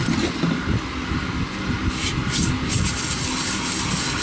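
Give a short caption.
A small brush scrubbing rapidly back and forth over the solder side of a circuit board wetted with cleaning fluid, cleaning tarnished, suspect solder joints.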